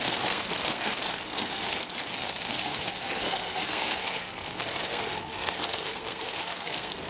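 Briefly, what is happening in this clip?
Clear cellophane crinkling continuously as it is wrapped around a gift basket and gathered and twisted at the top by hand, a dense run of small crackles.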